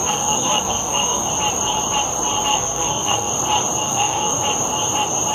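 Dense chorus of many frogs calling over one another, a continuous pulsing wash of calls, with a steady high-pitched trill above it.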